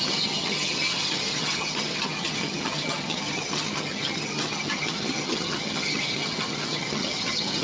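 Kiddie pony-cart ride turning: the wooden carts on spoked wheels and their metal horses rattle and clatter steadily, over a constant low hum.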